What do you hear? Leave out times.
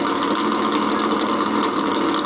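Race car engine idling steadily at the starting line, with small drifts in revs.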